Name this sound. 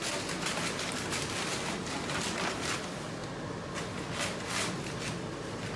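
clicks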